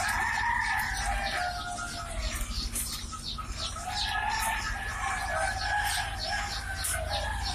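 Newly hatched chicks peeping: many short, high chirps overlapping throughout, with two longer, wavering calls lower in pitch and louder, the first near the start and the second from about halfway to near the end. A steady low hum runs underneath.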